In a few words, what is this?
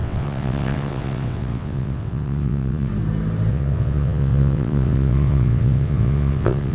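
vehicle engine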